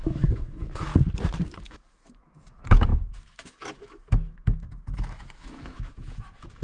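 Irregular knocks and thuds, with quieter rattling and handling noise between them, as a cabin is shut and locked up: the door and its fastenings being closed.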